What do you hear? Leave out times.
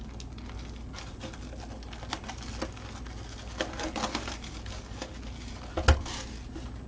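A cardboard box of Topps Chrome baseball cards being opened by hand and its packs handled: rustling, tearing and light taps.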